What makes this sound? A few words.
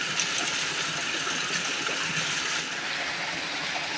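water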